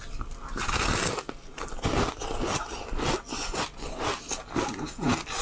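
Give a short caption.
Biting and chewing a slab of frozen milk ice: a dense run of crisp crunching and crackling, with a few louder bites that snap off chunks.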